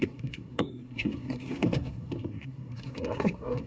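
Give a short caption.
Metal hardware on a Tanaka seat belt harness jingling and clicking as the straps are handled and fitted over a bucket seat.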